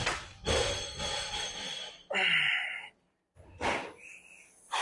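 A heavy set on a seated leg curl machine: thuds and clunks from the machine, mixed with forced, strained breaths and a short grunt from the lifter about halfway through.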